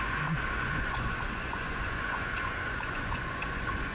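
Horse's hooves clip-clopping on a tarmac road, steady hoofbeats about three a second, over a steady background hiss.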